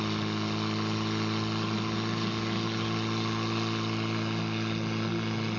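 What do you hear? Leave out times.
Portable fire pump's petrol engine running hard under load, driving water out through the hoses.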